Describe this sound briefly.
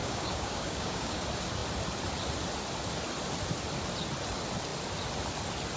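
Floodwater rushing steadily out of a storm culvert and over its rocks.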